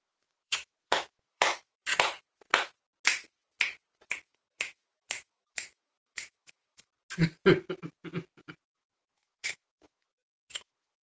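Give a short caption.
Crushed snow-type ice being chewed.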